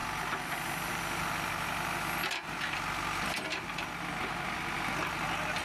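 JCB 3DX backhoe loader's diesel engine running steadily under work, with a few sharp knocks about two and a half and three and a half seconds in.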